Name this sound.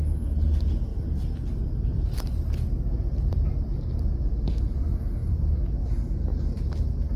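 ship engine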